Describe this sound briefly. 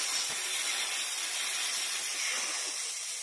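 CNC cutting torch cutting through steel plate: a loud, steady hiss with a faint high whine on top, starting abruptly as the cut begins.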